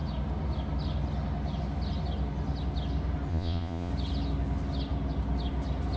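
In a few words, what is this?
engine drone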